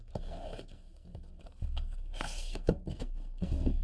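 Box cutter slitting the packing tape along a cardboard case's seam, then the tape ripping loose in one loud, short tear about two and a half seconds in, followed by a few clicks as the cardboard flaps are handled.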